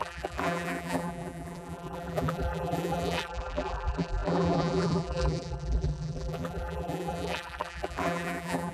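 Skateboard wheels rolling over rough asphalt and concrete, broken by several sharp clacks of the board striking the ground. These are tail pops and landings, the loudest about half a second in, halfway through and near the end.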